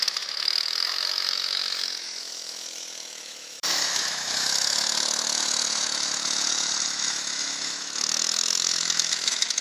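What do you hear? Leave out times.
Small engine of a Leshy 2x2M two-wheel-drive fat-tyre motorcycle running and revving up and down as it is ridden through snow.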